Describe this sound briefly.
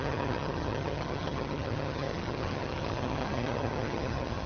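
Freight train of tank cars rolling past at close range: the steady rumble of steel wheels running on the rails, with no locomotive or horn.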